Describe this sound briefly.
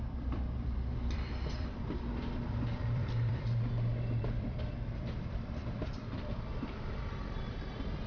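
Inca Rail diesel passenger train passing close by: a low engine rumble swells and eases as the cars go past, with wheels clicking over the rail joints.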